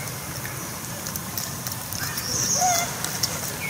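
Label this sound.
ambience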